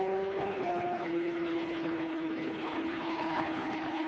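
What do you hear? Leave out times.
Suzuki GSX-R 750's inline-four engine heard from on board at track speed, with wind rushing past. The engine note holds steady.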